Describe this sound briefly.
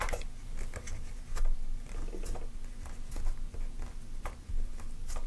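Hand screwdriver working the small spring-loaded screws of a graphics card's GPU bracket: a run of light, irregular clicks and ticks of metal on metal.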